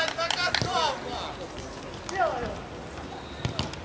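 Players shouting during a small-sided football match, with the shouts mostly in the first second and again briefly past the middle. Several sharp knocks, typical of a football being kicked, come near the start and again a little before the end.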